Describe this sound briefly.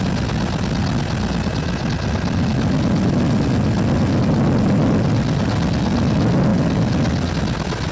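Helicopter in steady flight, heard from aboard: a loud, unbroken rotor and engine drone with a thin high whine above it.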